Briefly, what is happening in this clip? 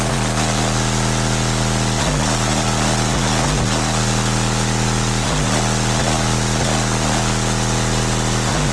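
Car audio subwoofer system, Rockford Fosgate, playing one sustained low bass tone at high level. It comes in suddenly and holds steady without a break.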